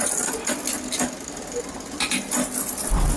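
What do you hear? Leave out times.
Bicycle chain running over a 7-speed freewheel and through a Shimano Tourney rear derailleur as the drivetrain is turned, giving a patter of irregular light clicks and ticks.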